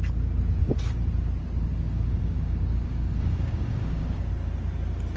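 Steady low background rumble, with a couple of faint clicks in the first second or so.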